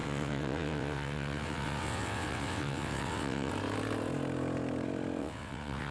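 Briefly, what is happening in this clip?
Dirt bike engines running along a rough track, the pitch climbing and falling as the throttle is opened and closed.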